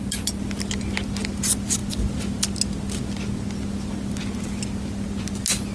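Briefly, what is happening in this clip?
Small hard plastic parts of a Fiat 500 flip-key fob and its metal key blade clicking and tapping as they are handled and fitted together. The clicks are sharp and scattered.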